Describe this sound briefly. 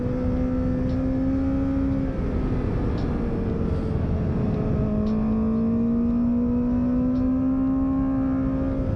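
Honda CBR1000RR Fireblade's inline-four engine pulling through curves.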